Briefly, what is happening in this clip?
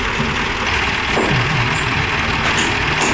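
Dump truck engine running steadily.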